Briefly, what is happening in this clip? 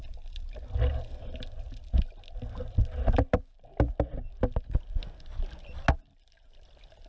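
Water moving and bubbling around an action camera held underwater just below the surface, with a steady low rumble.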